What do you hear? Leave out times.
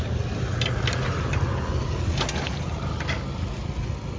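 A bicycle front wheel being worked out of its fork: a few sharp metal clicks over a steady low outdoor rumble.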